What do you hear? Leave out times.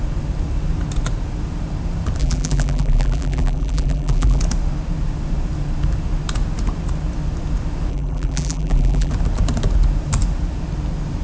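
Computer keyboard typing: irregular runs of keystrokes with short pauses between them, over a faint steady low hum.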